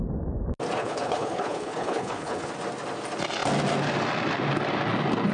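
Thunder rumbling in the wake of a lightning strike, cut off abruptly about half a second in. Then a steady storm noise of rain and wind, louder from about three and a half seconds in.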